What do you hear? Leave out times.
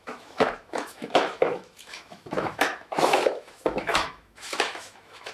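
Plastic courier mailer bag and bubble wrap crinkling and tearing as a parcel is ripped open and a box pulled out, in irregular rustles and crackles.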